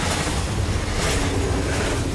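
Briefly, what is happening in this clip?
Union Pacific diesel locomotive sounding its horn as it approaches, over the rumble of its engine.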